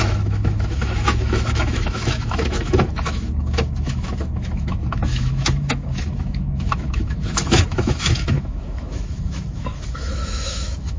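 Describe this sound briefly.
Eating sounds, chewing with scattered small clicks and rustles, over a steady low rumble inside a car's cabin.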